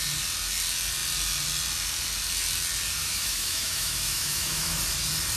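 Electric pet grooming clipper running with a steady buzz as it trims a dog's head fur.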